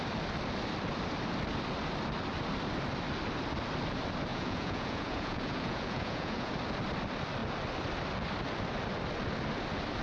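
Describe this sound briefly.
Steady rushing wind noise over a roof-mounted camera on a MAN LE280B 4x4 truck travelling at highway speed, mixed with tyre hiss on the wet road.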